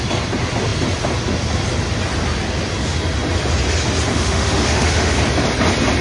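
BNSF freight train passing: a steady, loud rolling noise, heaviest in the low end.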